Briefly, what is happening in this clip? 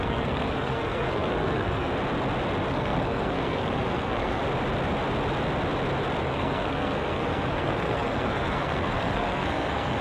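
Multiplex Cularis RC glider in flight, heard through its onboard camera: a loud, steady rush of airflow with a faint low hum underneath.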